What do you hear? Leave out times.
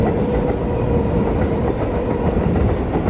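Keio Line electric commuter train pulling away.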